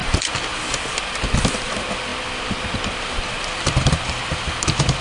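Typing on a computer keyboard: irregular key clicks in small clusters.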